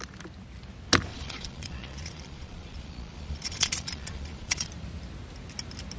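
Metallic clicks and jingling from fishing gear being handled in a small boat, a metal fish lip grip among it. There is a sharp knock about half a second in and two clusters of clicks around three and a half and four and a half seconds in, over a steady low rumble.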